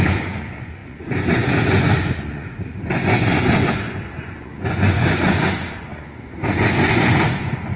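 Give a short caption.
Steel wheels of a freight train of tank cars clattering over the track in a steady rhythm.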